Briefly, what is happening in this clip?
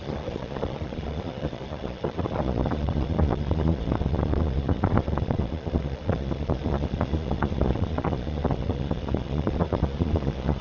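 Rhaetian Railway Allegra electric train running on the rails, heard from an open window.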